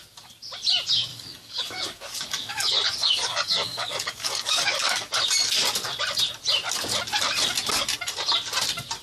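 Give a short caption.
Alectoris partridges scurrying and fluttering their wings during courtship circling.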